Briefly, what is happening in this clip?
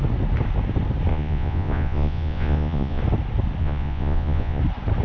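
Loud, steady wind noise buffeting the microphone of a camera carried on a road bike at race speed. It is heaviest in the low end.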